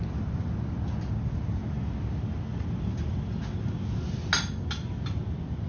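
A steady low wind rumble on the microphone. About four seconds in there is one sharp, ringing clink, then two lighter clicks: altar vessels being set down and handled on the altar during communion.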